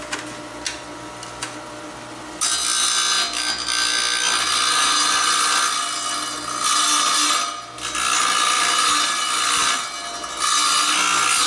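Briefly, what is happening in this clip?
Small tabletop wet tile saw.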